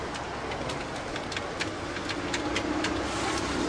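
Steady rumble of street traffic heard from inside a telephone box, with a string of short, sharp clicks at uneven intervals through the middle.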